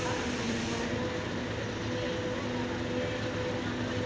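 Truck-mounted mobile crane's diesel engine running steadily as it hoists a long steel I-beam.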